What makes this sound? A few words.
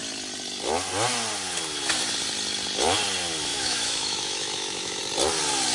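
chainsaw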